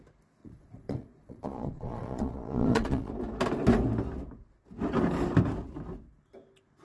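A portable Coleman grill being pulled out from under a plywood bed platform: scraping and knocking against the wood in two bouts, with sharp knocks about two and a half and three and a half seconds in.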